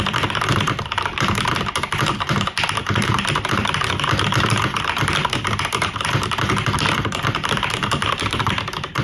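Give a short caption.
Continuous typing on a 1998 Cherry G80-1800 mechanical keyboard, plateless-mounted, with lubed Cherry MX Black linear switches and PBT keycaps: a dense, even stream of key clacks.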